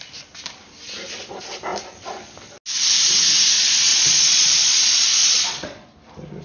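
Loud, steady hiss that cuts in abruptly after a brief dropout about three seconds in, holds for nearly three seconds and then fades away. Before it, only faint light clicks.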